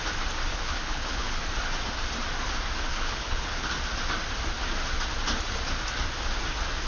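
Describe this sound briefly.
Steady rain falling on a tin roof: a dense patter of drops with occasional louder single drips.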